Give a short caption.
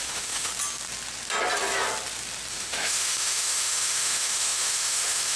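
Diced onion, garlic and frozen peas and carrots sizzling in avocado oil on a Blackstone flat-top griddle at full heat, with metal spatulas scraping and turning them on the steel now and then.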